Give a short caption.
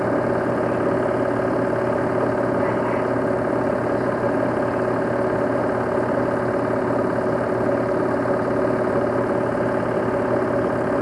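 Film projector running, a steady mechanical hum with several constant tones and no change in speed or level.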